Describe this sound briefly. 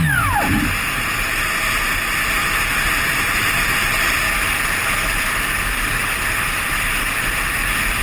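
Electric motor and propeller of an EasyStar 2 RC plane, heard from its onboard camera, running at a steady pitch.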